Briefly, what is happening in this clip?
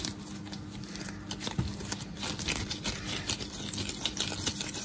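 Hands pressing and shaping moist chalk paste into small cookies and setting them down, with irregular small clicks and taps.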